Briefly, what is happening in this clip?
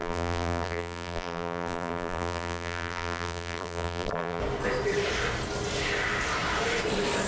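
Barbershop room sound of indistinct background voices, with clinks and knocks of the barber's metal tools and implements.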